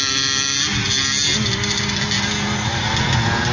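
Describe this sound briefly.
Several racing motorcycle engines running hard around a dirt track, their pitch rising and falling as the riders open and close the throttle through the turns.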